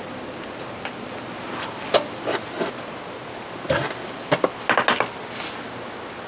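Light, scattered clicks and taps of hands handling small metal parts on an opened hydrostatic transmission, with a quick run of sharper clicks about four and a half seconds in.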